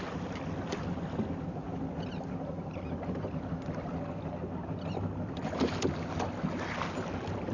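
Boat motor running steadily, with wind noise on the microphone and a few sharp knocks about five and a half seconds in.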